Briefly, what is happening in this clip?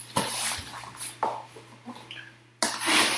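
Cardboard shipping case being gripped and turned on a tabletop: a few faint clicks.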